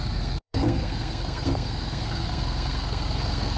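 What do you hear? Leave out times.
Safari ride vehicle's engine idling steadily, with a few soft knocks.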